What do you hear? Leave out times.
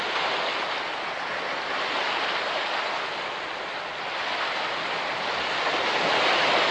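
Small waves washing onto a shore.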